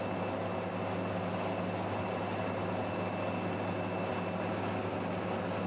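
A boat's engine running steadily at speed, a low even hum over the rush of water churned up in its wake.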